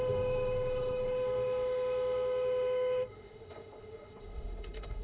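Car horn held in one long, steady blast that cuts off suddenly about three seconds in, leaving road noise: a warning honk at a driver who failed to yield.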